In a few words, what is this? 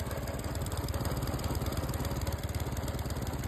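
lawn mower engine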